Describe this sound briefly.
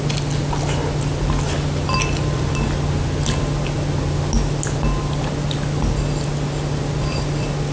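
A person eating instant noodles with wooden chopsticks.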